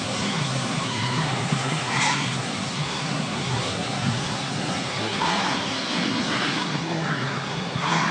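Steady low mechanical hum under a wash of background noise, with a few faint short sounds over it.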